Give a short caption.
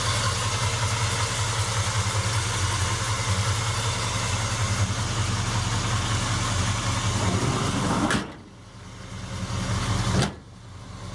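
Chevrolet 454 big-block V8 idling steadily.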